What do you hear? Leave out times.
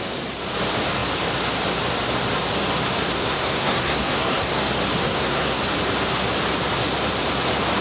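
Corn thresher running under load as ears of corn are fed in, a steady, even noise of the threshing drum with kernels pouring out and cobs and husk being thrown clear.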